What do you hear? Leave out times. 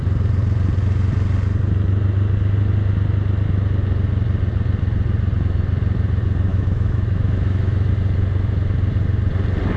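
Honda Rebel 500's parallel-twin engine running steadily as the motorcycle is ridden slowly downhill.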